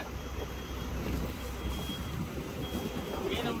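A fishing boat's engine running steadily at sea, a low hum under wind and water noise. A faint high beep sounds on and off a few times.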